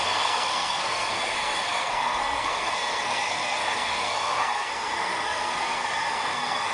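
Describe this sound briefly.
Compact Bedabanc portable hair dryer switched on at its lowest setting.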